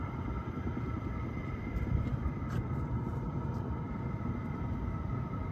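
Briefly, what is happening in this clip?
The Gastown steam clock hissing steadily as it vents steam from its top, with a low rumble and two steady high tones. A few faint clicks sound over it.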